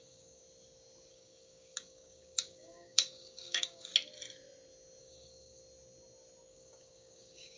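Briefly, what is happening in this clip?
Metal cutlery clinking and scraping against a ceramic plate as a pudim is cut and a slice is lifted out: a scattering of separate sharp clinks.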